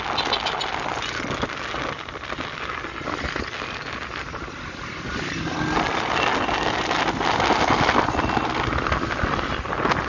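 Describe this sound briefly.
Busy street traffic: the engines of cars and motorcycles running and passing in a steady, dense din.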